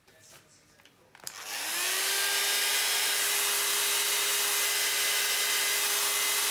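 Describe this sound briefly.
Small handheld electric hot-air blower running, used over alcohol ink on paper.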